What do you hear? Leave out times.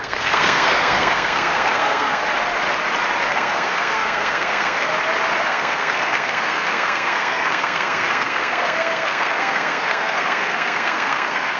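Large concert-hall audience applauding.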